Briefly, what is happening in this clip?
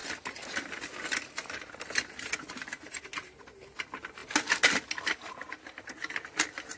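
Homemade tracked robot's electric drive motors whirring as its cleated tracks clatter over wooden beams, with a rapid run of clicks and several sharper knocks as it climbs.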